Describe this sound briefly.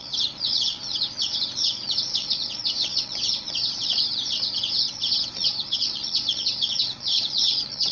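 A crowd of day-old baby chicks peeping without a break, many short, high calls overlapping one another.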